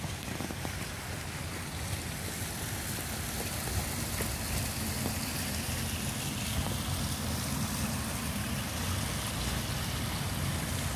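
Steady outdoor background noise: an even hiss over a low rumble, growing slightly louder, with no distinct events.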